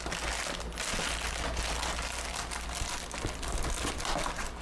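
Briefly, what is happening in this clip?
Clear plastic bags holding plastic model-kit sprues crinkling as they are handled and shifted in the kit box.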